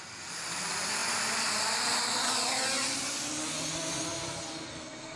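Hubsan H501S quadcopter's brushless motors and propellers spinning up for take-off. A loud buzzing whir rises about half a second in, peaks, then drops in pitch and fades as the drone climbs away.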